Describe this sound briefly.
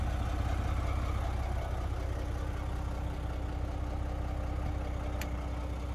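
Volvo N720 truck's diesel engine idling steadily.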